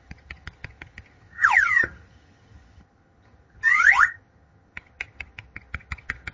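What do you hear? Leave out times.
Small plastic modelling-dough tubs handled and opened: runs of quick plastic clicks and taps.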